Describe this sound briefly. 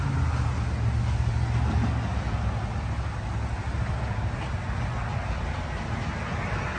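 Strong gusty wind buffeting the microphone.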